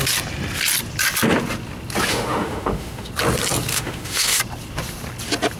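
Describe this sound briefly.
A gloved hand scooping wet mortar out of a metal mortar pan and working it onto brickwork: a string of short scrapes.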